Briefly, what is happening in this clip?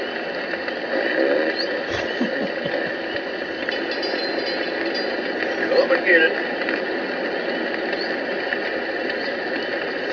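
Lionel maintenance-of-way kitchen sound car playing its idle sequence through its small onboard speaker: a recorded work-crew scene with men's voices talking over a steady background of work-site noise.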